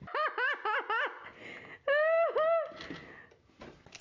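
A person laughing: a quick run of about five short, high-pitched ha's, then two longer drawn-out ones about two seconds in.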